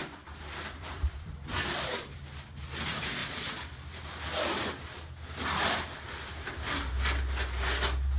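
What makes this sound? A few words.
plastic film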